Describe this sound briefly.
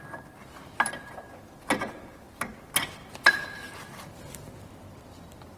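Brake pads backed with anti-squeal shims being pushed into a car's brake caliper.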